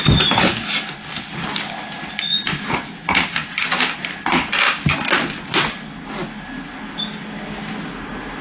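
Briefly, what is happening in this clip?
Scattered clicks and knocks of hands fitting large wheels onto an Arrma Kraton 6S RC truck and tightening the wheel nuts with a wrench.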